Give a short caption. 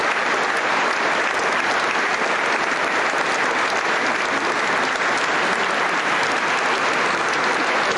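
Audience applauding: a loud, sustained wash of clapping.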